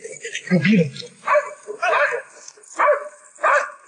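Military working dog barking in a steady run of short barks, about one every second, on the scent of a survivor.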